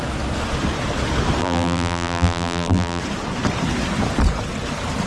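Motorboat underway: its outboard motor runs under a steady rush of wind noise on the microphone, with a few low thumps partway through.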